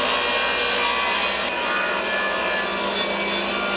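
Circular saw blade cutting through a wooden board, a steady, rasping saw noise that cuts off suddenly.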